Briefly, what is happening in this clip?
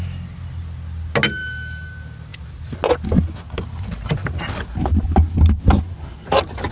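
Hand tools clicking, knocking and clinking against a small screw and a trim cover as the screw is taken out with a Torx driver.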